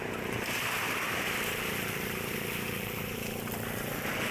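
Sea waves washing in twice, swelling and fading, with wind on the microphone and a steady low hum underneath.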